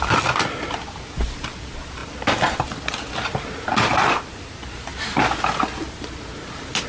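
Hollow plastic shape-sorter blocks clicking and knocking against the sorter's plastic lid as they are handled and dropped through its holes: a handful of scattered light knocks, the loudest two in quick succession about halfway through.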